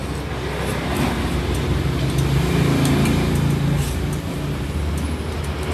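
A passing motor vehicle's engine hum swells to its loudest about halfway through and fades again. Faint light clicks come from the knife being clamped into a fixed-angle sharpening jig.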